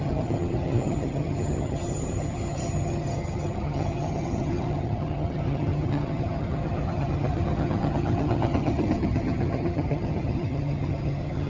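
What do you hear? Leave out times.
Freight train of autorack cars rolling past at speed: a steady rumble and clatter of steel wheels on the rails.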